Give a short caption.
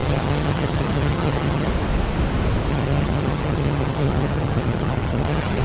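Steady, dense rushing noise of Iguazu Falls, the falling water pouring into the mist-filled gorge, continuous and unbroken.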